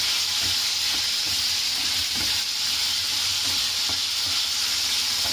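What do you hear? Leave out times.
Diced chicken breast sizzling as it is stir-fried in a non-stick frying pan, with a spatula scraping and tapping against the pan.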